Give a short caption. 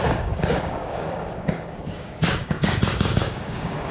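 Shotguns firing at passing doves: a quick run of shots from hunters around the field, some sharper and nearer than others.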